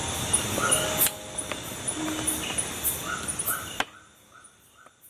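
Night-time forest ambience: insects calling in regular rapid high-pitched pulses, with short animal calls lower down, over a steady hiss. It all cuts off abruptly about four seconds in, leaving only faint traces.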